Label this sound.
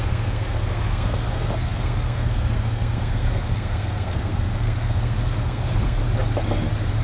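truck engine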